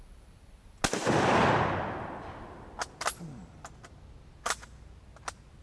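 A single loud rifle shot from a sporterized Kar98k bolt-action firing steel-cased 8mm Mauser about a second in, its echo rolling away over about a second and a half. Then the bolt is worked: a run of sharp metallic clicks and clacks as the spent case is extracted and a fresh round chambered.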